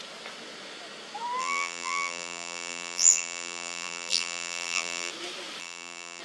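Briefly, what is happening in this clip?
Long-tailed macaque calls.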